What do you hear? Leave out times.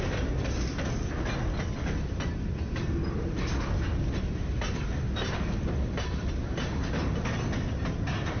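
Freight cars (boxcars and covered hoppers) rolling past on steel wheels: a steady low rumble with frequent clicks and clacks as the wheels pass over rail joints.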